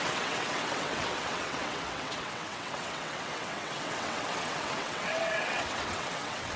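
Heavy rain pouring down in a steady downpour.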